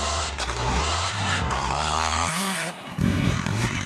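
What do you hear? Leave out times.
Dirt bike engines, one of them a two-stroke, revving hard with the pitch rising and falling as the riders accelerate and shift.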